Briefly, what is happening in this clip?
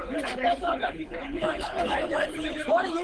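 Several people chattering in Hindi, voices overlapping in a group conversation.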